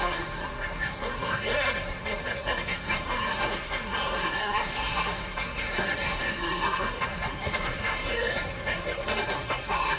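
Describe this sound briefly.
Multi-tone 'telolet' bus horn playing a continuous tune of stepped, held notes, over the low rumble of the bus.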